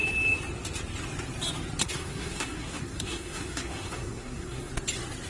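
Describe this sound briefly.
Flat metal spatula stirring peanuts frying in a little oil in an iron kadai.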